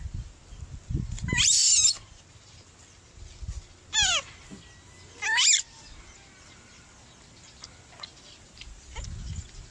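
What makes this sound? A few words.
monkey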